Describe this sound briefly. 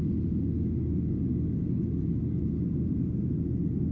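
Jet airliner cabin noise in cruise: a steady low rumble of engines and rushing air heard from a window seat.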